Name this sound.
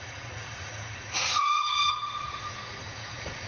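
steam locomotive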